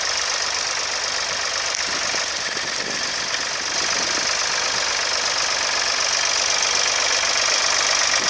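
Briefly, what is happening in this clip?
Ford 2600 tractor engine running steadily while it pulls a mounted plough through the field.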